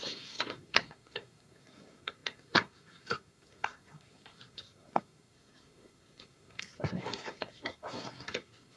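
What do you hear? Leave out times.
Sheet of paper rustling and crinkling as it is folded and its creases pressed flat by hand, with scattered small clicks and a few louder spells of crackling.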